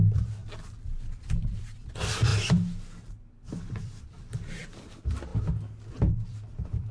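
A sealed cardboard case being handled and opened by hand: a thump as it is set down at the start, a short tearing rasp about two seconds in as the seal gives, then scattered knocks and cardboard rubbing as the flaps are folded back.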